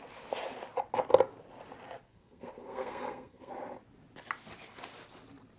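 Rustling and crinkling of thin foam packing wrap and cardboard as a wrapped item is lifted out of its box, with a few sharp crackles about a second in.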